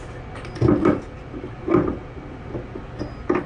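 Stainless steel handheld bidet sprayer knocking against its metal wall holder as it is handled and fitted: a quick double knock, then a single one, and a softer one near the end.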